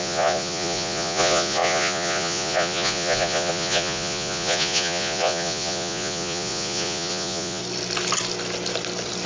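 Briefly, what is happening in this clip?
Steady low electrical hum under scattered light clicks and crackles, the small handling noises of hands and objects around a glass vivarium.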